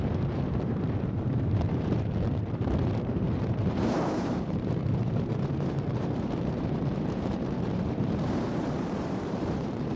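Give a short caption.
Wind buffeting a helmet-mounted microphone on a moving motorcycle, with the steady note of a 1985 Honda CB650SC Nighthawk's inline-four underneath and several louder gusts.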